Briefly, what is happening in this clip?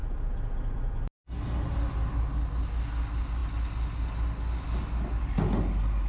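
A heavy truck's engine and road noise inside the cab while driving.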